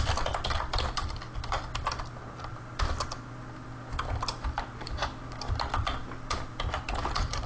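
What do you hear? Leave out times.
Rapid typing on a computer keyboard: a dense, irregular run of keystroke clicks with short pauses, over a faint steady low hum.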